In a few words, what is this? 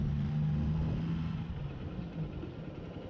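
motorcycle engine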